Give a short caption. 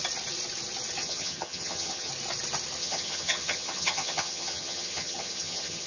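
Kitchen faucet running into a stainless steel sink.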